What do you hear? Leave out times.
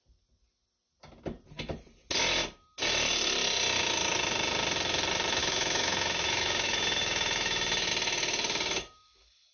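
Air impact wrench driving a Lisle 34400 exhaust pipe expander, spreading its dies inside a steel exhaust pipe: a few short bursts.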